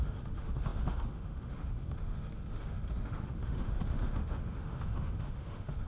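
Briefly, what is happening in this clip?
Mountain bike riding fast down a dirt trail: steady wind rush on the camera microphone over knobby tyres rolling on packed dirt, with scattered clicks and rattles from the bike over bumps.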